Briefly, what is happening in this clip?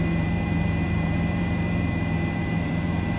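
Steady hum with a thin, constant high whine above it, unchanging throughout.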